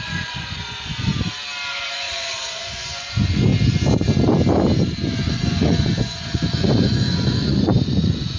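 Wind buffeting the microphone in irregular low rumbling gusts, heavier from about three seconds in, over a faint steady hum.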